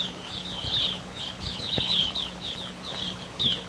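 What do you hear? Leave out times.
A flock of evening grosbeaks chirping faintly.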